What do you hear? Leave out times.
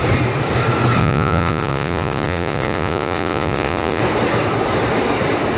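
Berlin U-Bahn small-profile train on line U2 passing close by: loud rumbling of wheels on the rails with a faint whine.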